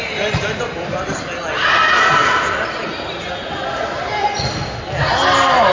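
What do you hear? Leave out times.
Volleyball being played in a large echoing gym.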